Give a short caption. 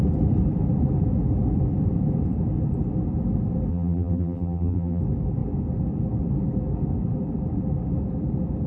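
Cabin noise of an Airbus A321-200 airliner landing: a steady rumble.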